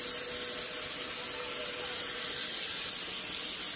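Sawmill band saw running: a steady high hiss with a thin constant tone underneath, unchanging throughout.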